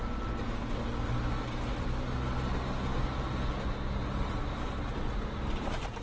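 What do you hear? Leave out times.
Tadano GT550E truck crane's Nissan Diesel PF6TB six-cylinder diesel engine running under way, heard from inside the closed cab, its pitch rising and falling with throttle as the crane is driven.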